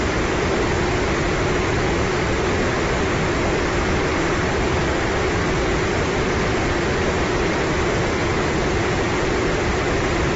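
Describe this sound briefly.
Electric motor and propeller of an FPV model aircraft running steadily in flight, heard from the onboard camera: a constant hum with a fainter whine above it, over heavy wind rush.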